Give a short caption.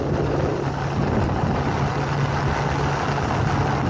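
Motorboat's outboard motor running steadily under way, a constant low hum with a hiss of water and air over it.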